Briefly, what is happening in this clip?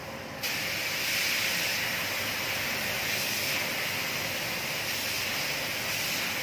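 Compressed-air paint spray gun hissing as it sprays.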